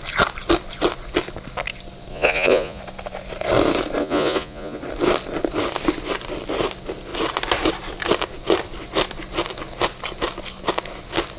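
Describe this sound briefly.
Biting into and chewing a slab of matcha-powdered ice, close to the microphone: continuous crunching and crackling, with a few sharp, louder crunches standing out.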